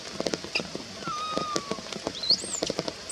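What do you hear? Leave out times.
Baby macaque crying: repeated short, very high squeaks and shrill chirps, with a few lower whistly coos that rise and fall. Many faint ticks and rustles underneath.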